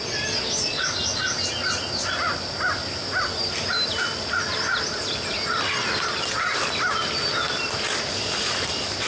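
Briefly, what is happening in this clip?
A steady, high-pitched drone of insects calling, with scattered short bird chirps and a quick trill.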